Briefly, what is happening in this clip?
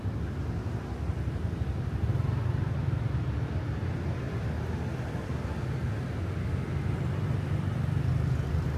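Steady city street traffic noise: a continuous mix of vehicle engines and tyres with a strong low rumble.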